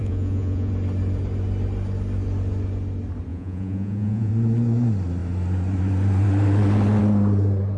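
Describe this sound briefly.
Nissan GT-R R35's 3.8-litre twin-turbo V6 idling steadily.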